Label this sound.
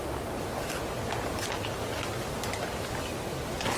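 plastic bag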